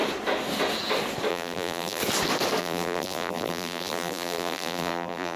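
Hand nut driver undoing screws on a plastic car heater/AC housing: a run of irregular clicks and knocks of the metal tool against the plastic case, with a scraping clatter about three and a half seconds in.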